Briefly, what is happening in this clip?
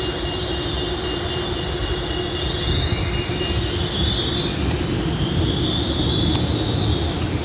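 Tram passing.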